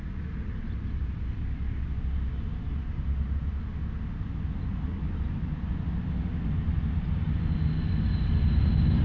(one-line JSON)
{"title": "hoscheid, sound sculpture, lauschinsel", "date": "2011-06-02 15:34:00", "description": "A Part of the Hoscheid Klangwanderweg - sentier sonore is a sound sculpture entitled Lauschinsel. Here the listener can lay down on his back, place his head in between two wooden tubes and listen to the local ambience - here recorded without the new headphone application.\nmore informations about the Hoscheid Klangwanderweg can be found here:\nProjekt - Klangraum Our - topographic field recordings, sound sculptures and social ambiences", "latitude": "49.95", "longitude": "6.08", "altitude": "493", "timezone": "Europe/Luxembourg"}